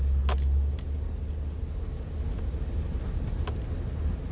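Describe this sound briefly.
Car driving over a dirt off-road trail, heard from inside the cabin with the windows down: a steady low rumble of engine and tyres, with a few sharp knocks and rattles from the bumps.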